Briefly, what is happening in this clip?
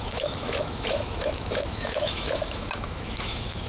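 Wood campfire crackling with sharp, irregular pops.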